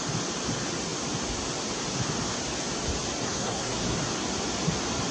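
Steady outdoor background hiss, brightest in the high range, with no bird calls. There are faint low bumps near the start and about four and a half seconds in.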